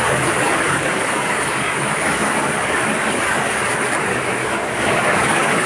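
Steady rush of an underground stream flowing over rocks in a cave passage.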